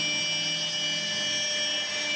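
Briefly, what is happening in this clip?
CNC router (Laguna Swift) spindle running with a steady high whine as its bit cuts through half-inch plywood; the lower cutting sound wavers as the load changes along the cut.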